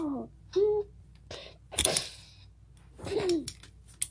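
A child's voice making short wordless cries that fall in pitch, three of them, with a breathy hissing burst about two seconds in. A sharp click near the end.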